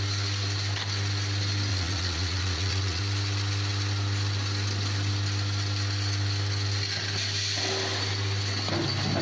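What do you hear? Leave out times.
Tablet-counting sachet packing machine running: a steady low electrical hum.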